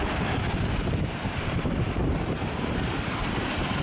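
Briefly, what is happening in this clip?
Storm surf breaking and churning in rough sea, with wind buffeting the microphone as a low, steady rumble.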